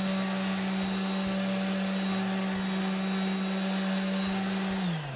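Parkside PEXS 270 C3 random orbital sander running at its top speed with a steady electric-motor whine, its pad pressed against a block of wood. About four and a half seconds in it is switched off and the whine falls in pitch as it spins down.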